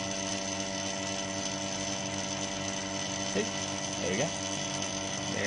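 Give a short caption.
Vacuum pump running with a steady hum while two-part polyurethane resin degasses in the vacuum chamber.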